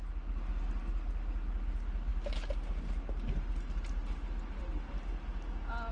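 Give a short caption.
Car engine idling, a steady low rumble heard inside the cabin, with a few clicks and rustles of plastic packaging being handled.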